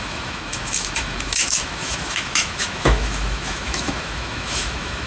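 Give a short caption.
Wax crayons clicking against each other as they are picked out of a loose pile.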